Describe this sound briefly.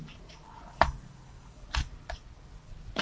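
A thin plastic container lid handled in the hands, with a pin worked through a hole in it.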